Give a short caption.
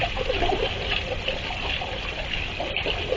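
Water trickling steadily into a small rock-edged pond, a faint unbroken flowing sound.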